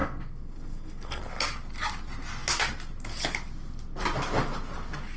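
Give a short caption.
Hands opening and unpacking a cardboard trading-card box: lid flaps folding, paper and packaging crinkling and tearing, with irregular sharp clicks and knocks.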